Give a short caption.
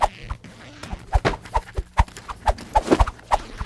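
Quick, irregular clicks and taps of a pen working over a drawing surface, some with a short ring.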